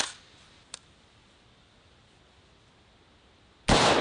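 A single .223 rifle shot from an AR-15 near the end: a sharp crack followed by a long fading echo. Before it, a sharp click just after the start and a smaller one about a second in as the rifle is handled, then a quiet stretch.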